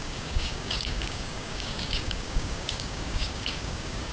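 Computer mouse clicking: about a dozen light, irregular clicks.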